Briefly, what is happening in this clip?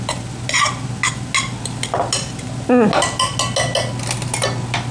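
Metal utensil scraping and clinking against a stainless steel saucepan while fluffing and scooping out cooked orzo pasta: scattered clicks.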